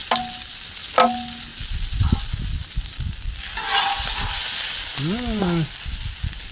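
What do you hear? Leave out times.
Moose meat, juniper and onions sizzling in butter in a hot pan.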